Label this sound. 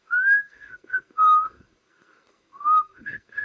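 whistling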